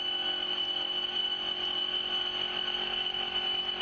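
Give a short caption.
Two-head fabric laser cutting machine running as it cuts cloth: a steady mechanical whine with a strong high-pitched tone held throughout.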